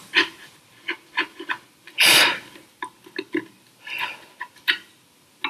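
Hand chisel paring a hinge mortise in ash: a string of short, quiet scraping cuts and ticks, with one longer stroke about two seconds in.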